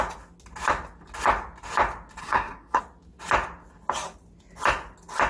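Kitchen knife slicing a raw carrot on a wooden cutting board, each cut ending in a crisp knock on the board at about two a second.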